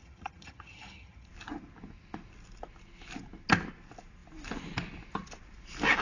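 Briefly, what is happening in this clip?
Scattered clicks and scrapes of hard plastic as hands work the clips out of a Renault Megane 2's plastic wiper cowl panel.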